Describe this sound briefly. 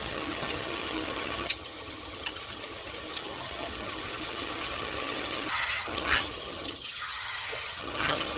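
Pull-down kitchen faucet spraying into a stainless steel sink while hands splash water onto a face, with a steady low hum under the running water.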